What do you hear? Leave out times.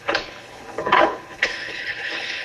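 Old telephone being readied to call the operator: a few sharp clicks as the handset is picked up and the dial is worked.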